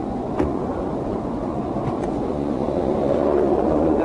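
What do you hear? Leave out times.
Steady road noise of a moving vehicle, with faint, indistinct voices.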